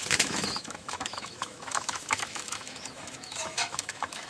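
Domestic pigeons pecking at grain on a concrete floor: a rapid, irregular tapping of many beaks striking the hard ground.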